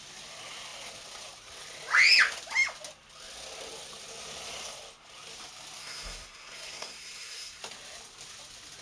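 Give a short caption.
Small electric motors of a toy remote-control stunt car whirring as it drives across the floor.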